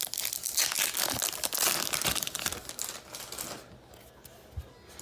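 Foil wrapper of a Topps Chrome baseball card pack crinkling as it is opened by hand, a dense crackle that dies away about four seconds in.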